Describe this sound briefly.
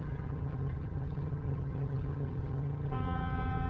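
Fishing boat's engine running steadily under way, heard on board.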